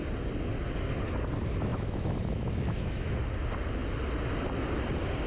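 Strong wind buffeting the microphone over surf washing up the beach, a loud steady rush with no letup.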